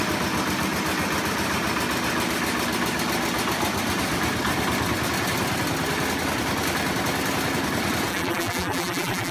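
Single-cylinder horizontal diesel engine running steadily at idle with a rapid, even chugging, fuelled through its intake with biosyngas from a gasifier reactor, which a diesel engine can run on once a little diesel has lit it and it is stable.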